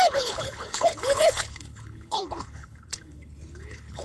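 A young child calls out in a high voice over the first second and a half, with a shorter call about two and a half seconds in. Hands splash and stir shallow muddy water while grabbing for fish.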